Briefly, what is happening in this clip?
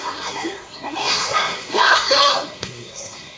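Children's voices calling out in several short bursts.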